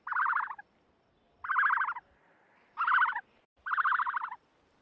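A rasping, rapidly pulsed animal call, repeated four times about a second and a half apart, each call lasting about half a second.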